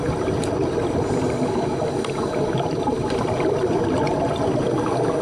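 Underwater sound of scuba divers in a pool: a steady crackling, bubbling rush of exhaled air bubbles, with two sharp clicks, about half a second in and about two seconds in.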